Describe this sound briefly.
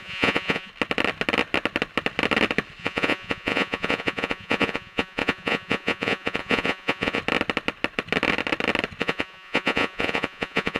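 Aerial fireworks launching and bursting.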